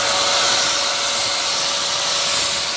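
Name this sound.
fogger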